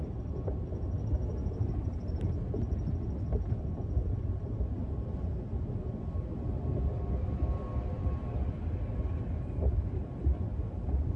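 Dubai Metro train running, heard from inside the carriage: a steady low rumble with faint thin whining tones.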